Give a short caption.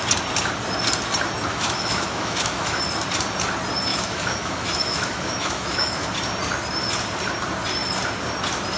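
ZSL-31 open-cam paper cup forming machine running: a steady mechanical clatter of rapid ticks.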